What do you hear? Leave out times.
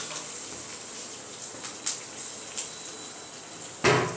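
Oil tempering of chillies, curry leaves and peanuts sizzling in a kadai over a gas flame, a steady high hiss.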